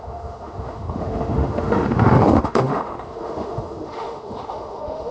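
Skateboard wheels rolling on rough asphalt, a low rumble that builds and peaks about halfway in. A single sharp clack of the board follows, then a softer rumble.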